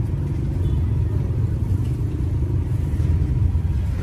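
Steady low rumble of road traffic, cars and motorbikes running by.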